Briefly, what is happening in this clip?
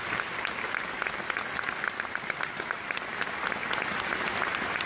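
Concert audience applauding steadily, a dense patter of many hands, with sharp, louder claps from someone close by standing out throughout.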